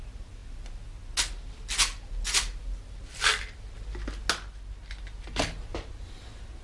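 A run of about seven short, sharp rustling snaps at uneven intervals: handling noise from work on a bicycle's wiring and small parts, over a low steady hum.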